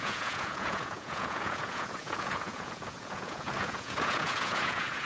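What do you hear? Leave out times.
Strong wind and sea spray blowing across a fishing vessel's deck in heavy seas, buffeting the microphone.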